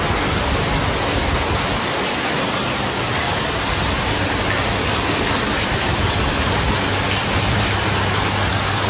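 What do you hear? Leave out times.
Steady splashing of a fountain: water jetting from a stone dragon statue and falling into a koi pond.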